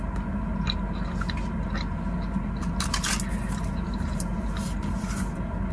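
Chewing and a metal fork scraping in an aluminium foil tray of pasta, small scattered clicks and scrapes, over the steady low hum of the car cabin.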